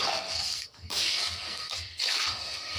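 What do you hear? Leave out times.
Wet concrete of gravel, sand and cement being stirred and scraped with a small trowel in a steel basin.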